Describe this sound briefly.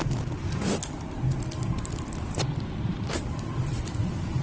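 Foil Pokémon booster pack wrapper crinkling and tearing as hands work it open: many small sharp crackles.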